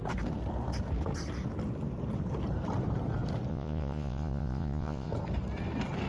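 Wind buffeting the microphone over a steady low rumble, with scattered light clicks and taps.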